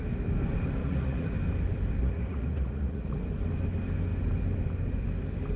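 Boat engine running with a steady low drone and a faint constant high whine.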